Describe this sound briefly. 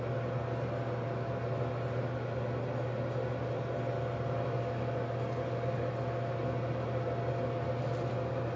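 A steady mechanical hum, low and even, with a fainter higher tone above it.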